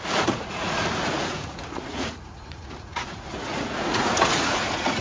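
Stiff old car trunk mat scraping and rustling as it is dragged out of the trunk, with a couple of sharp knocks near the end.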